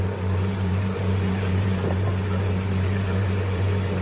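Small passenger ferry's engine running with a steady low drone, over a constant rushing hiss as the boat crosses open water.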